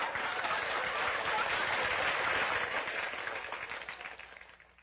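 Studio audience laughing and applauding, dying away near the end.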